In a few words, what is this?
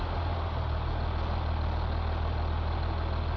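diesel engine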